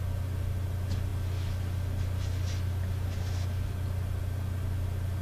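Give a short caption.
Steady low hum of a desktop computer and a Toshiba 60 GB, 5400 rpm hard drive spinning under a benchmark read test.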